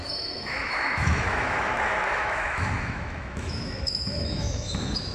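Basketball game on a court: the ball bouncing in low thuds, sneakers squeaking in short high squeaks, and a loud rush of noise lasting about two seconds from about half a second in.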